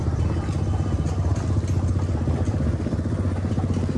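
A small engine running steadily and loud, with a rapid, even throb.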